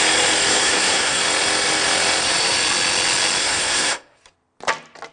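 A cordless DeWalt FlexVolt jigsaw runs steadily, sawing through a board as the last of the cut is finished, and cuts off suddenly about four seconds in. A few brief knocks follow.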